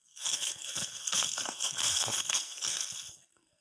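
Dry leaf litter and twigs crackling and rustling, with a dense run of sharp crunches for about three seconds that stops abruptly.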